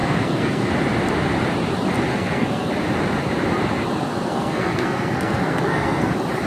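Ocean surf washing steadily onto a sandy beach, with some wind noise on the microphone.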